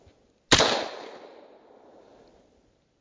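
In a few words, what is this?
rifle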